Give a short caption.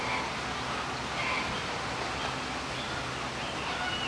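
Steady outdoor background noise.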